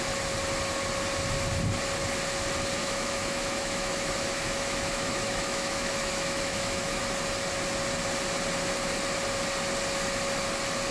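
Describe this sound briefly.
SM42 diesel shunting locomotive running slowly: a steady hum and rush of its engine.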